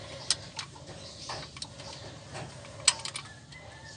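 Sharp metal clicks and taps as a fuel line fitting is worked into place on a diesel injection pump by hand. There are several separate clicks, the loudest about three seconds in.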